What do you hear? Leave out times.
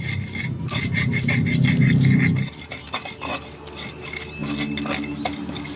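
Stone pestle grinding and knocking in a stone mortar, crushing garlic, shallots, bird's eye chillies, salt and sugar into sambal: irregular scraping and sharp clicks of stone on stone.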